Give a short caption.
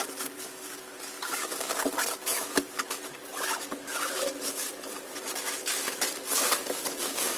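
Bedding fabric rustling and scuffing as a duvet, its cover and pillows are handled, with scattered soft knocks and clicks, over a faint steady hum.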